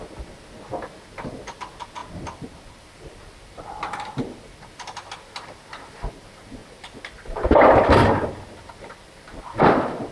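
Light, irregular clicking of a calf puller being worked during the delivery of a calf from a Holstein heifer. Then two loud rustling thuds in the straw, the first and longest about eight seconds in and a shorter one just before ten seconds.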